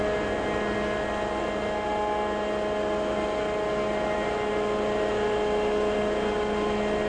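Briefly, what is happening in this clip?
Ship's machinery running steadily: a loud, even drone with several steady humming tones.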